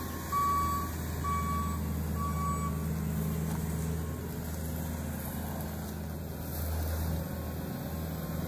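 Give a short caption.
Bobcat skid steer's diesel engine running steadily as it moves hay bales.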